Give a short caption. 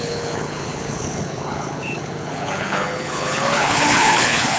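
Electric Blade 450X RC helicopter flying 3D aerobatics: the whine of its motor and drivetrain and the buzz of its rotors rise and fall in pitch over and over as it is thrown around.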